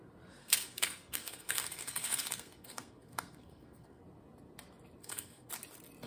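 Large scissors snipping and cutting open a plastic bag, with the crinkling of the plastic, mostly in the first half; a few lighter clicks and rustles follow.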